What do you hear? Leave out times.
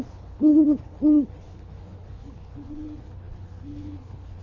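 A pair of great horned owls hooting to each other. First comes a run of loud hoots close to the nest, each rising and falling in pitch.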